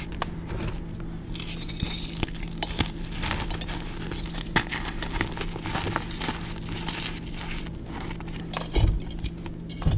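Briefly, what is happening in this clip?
Hands crushing and crumbling pressed blocks of reformed gym chalk into loose powder, with dry crackling and crumbling throughout.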